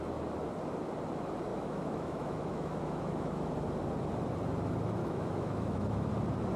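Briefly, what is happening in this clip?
Steady rush of river water churning over a weir.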